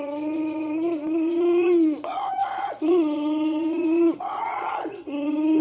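Three long howling calls, each held steady for a second or two and ending in a falling glide.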